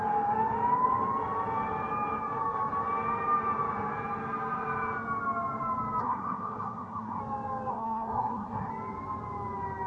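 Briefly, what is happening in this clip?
Fire siren sounding a slow wail.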